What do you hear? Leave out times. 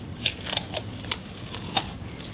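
Handling noises from craft materials: scattered small clicks and rustles as a roll of masking tape and small parts are handled.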